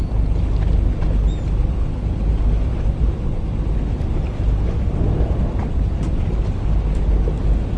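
Steady low rumble aboard a fishing boat at sea: the boat's engine running and wind buffeting the microphone. A thin, steady high whine starts near the end.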